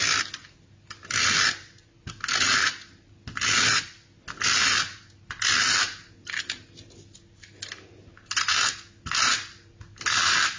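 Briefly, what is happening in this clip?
Handheld adhesive tape runner drawn again and again across a row of paper strips.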